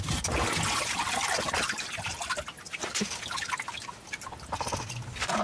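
Water trickling and dripping off a sump pump as it is lifted out of its pit, faint, with a few soft knocks and a short louder knock near the end.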